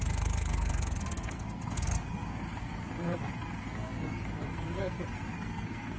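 Mahindra 575 tractor's diesel engine running steadily, with a loud fluttering rush over it for the first two seconds that cuts off sharply. Faint voices are heard in the middle.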